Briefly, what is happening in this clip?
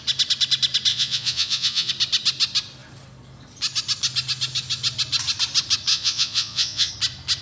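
Little spiderhunter (pijantung pisang) singing.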